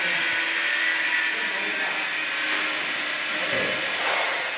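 Power tool running steadily with a loud, even noise, its pitch dipping briefly about four seconds in.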